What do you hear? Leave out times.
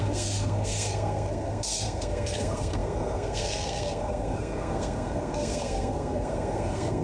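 Paper fortune-telling cards being dealt and slid onto a tabletop, a series of short, separate swishes.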